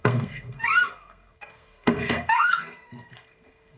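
Two sharp thumps about two seconds apart, each followed by loud, high-pitched vocal whoops that rise and then fall in pitch.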